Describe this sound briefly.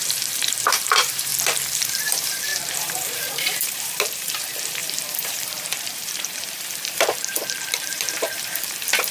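Onion wedges sizzling in oil in a frying pan, the hiss slowly dying down, while sliced raw beef is tipped in and stirred with chopsticks.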